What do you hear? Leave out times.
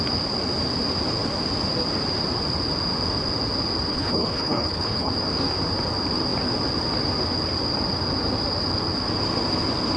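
Night insects singing in one steady, unbroken high-pitched tone, over a faint, even murmur of distant background noise.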